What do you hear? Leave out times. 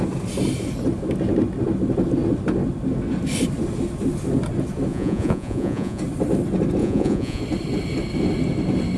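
Covered hopper cars of a freight train rolling past, a steady rumble of steel wheels on the rails with occasional sharp clanks.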